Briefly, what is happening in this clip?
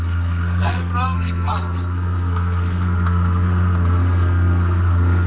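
4WD engine running steadily under load while driving on soft sand, heard from inside the cabin as a loud, constant drone.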